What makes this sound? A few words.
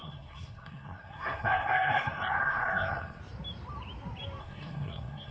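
rooster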